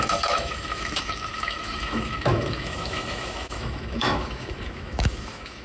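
Frozen green peas frying in hot oil in a frying pan: a low sizzle broken by a handful of sharp, scattered pops as the ice on the frozen peas spatters in the oil.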